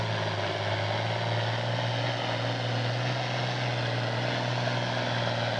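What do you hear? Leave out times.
International 1066 tractor's diesel engine running hard as it pulls the sled.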